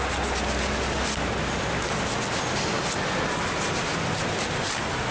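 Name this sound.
knife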